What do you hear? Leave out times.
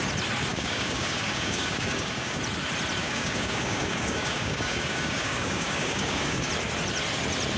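Mi-8-family transport helicopter running on the ground with its main rotor turning: a loud, steady turbine and rotor noise.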